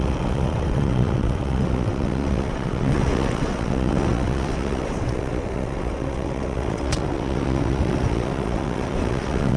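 Steady wind and road noise from riding on a motorcycle, with wind buffeting the microphone. A single sharp click comes about seven seconds in.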